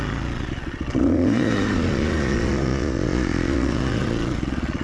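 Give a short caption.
Enduro dirt bike engine under load, its pitch rising and falling with the throttle.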